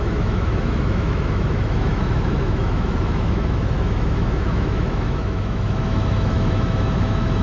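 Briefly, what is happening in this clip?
Helicopter engine and rotor noise heard from inside the cabin in flight: a loud, steady low rumble with a steady whine over it.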